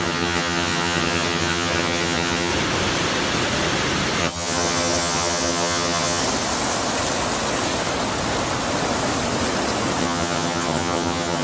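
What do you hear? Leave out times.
Floodwater rushing through a city street, heard as a steady, loud rush of water mixed with heavy rain.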